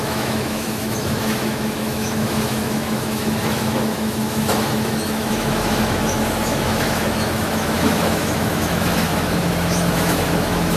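A 1995 Iberica DG 60 die-cutting machine running with a steady mechanical hum. A deeper hum joins about halfway through, and there is a single knock about seven and a half seconds in.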